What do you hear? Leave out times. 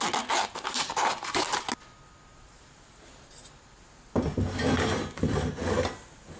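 Scissors cutting a thin clear plastic soda-bottle sheet.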